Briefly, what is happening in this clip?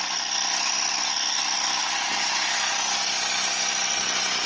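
Small portable electric air compressor running steadily, pumping air into a model steam beam engine that it cannot keep turning.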